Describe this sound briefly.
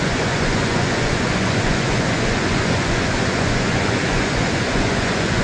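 Water pouring over a low river weir: a steady rush.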